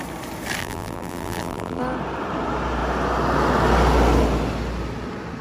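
A car passing by on the road: tyre and engine noise that swells to a peak about four seconds in and then fades away.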